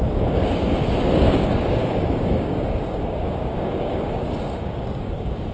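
Wind rushing over the microphone of a selfie-stick camera during tandem paraglider flight, heard as a steady low rumble and rush.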